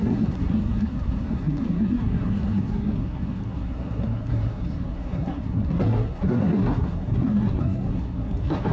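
Electric commuter train running on rails, heard from behind the driver's cab: a steady rumble of wheels and motors. Twice, around the middle and near the end, it turns to a louder clatter as the wheels run over points and crossovers.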